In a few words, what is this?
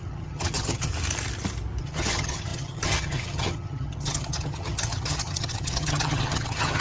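tissue paper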